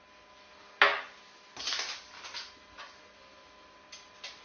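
Small kitchen handling sounds at a food processor as salt and sugar are spooned in: one sharp knock about a second in, brief scraping and rustling a second later, then a few faint clicks near the end.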